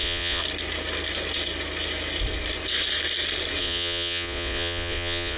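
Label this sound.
bird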